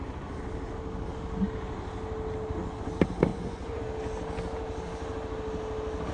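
Hero Xpulse 200's single-cylinder engine running at low speed as the motorcycle rolls in, with a steady whine alongside. There are two short clicks about three seconds in, and the engine gets a little louder near the end.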